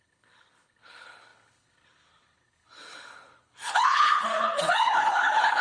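A woman's voice: three short, breathy gasps, then loud, wavering laughter from about four seconds in that carries on to the end.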